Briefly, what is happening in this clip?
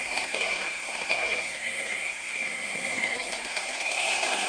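Handheld electric mixer running steadily with a high whine, its beaters whipping shortening-and-milk frosting in a bowl.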